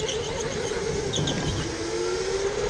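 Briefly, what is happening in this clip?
Electric go-kart motor whining, rising in pitch as the kart accelerates down each straight and dropping back into the corners, again and again. Short high tyre squeals in some turns, and rumbling wind and vibration on the on-board camera.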